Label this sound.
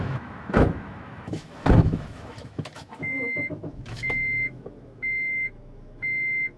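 car chime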